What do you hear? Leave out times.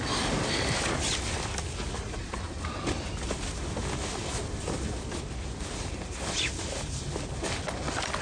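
Steady low rumble inside a moving car's cabin, with a few sharp clicks and taps scattered through it.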